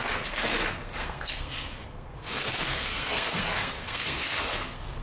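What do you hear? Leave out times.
Plastic shopping bags rustling and crinkling in bursts as bottles and packs are moved around in them.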